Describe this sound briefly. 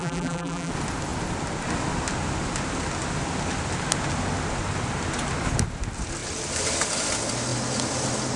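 Heavy rain pouring down steadily.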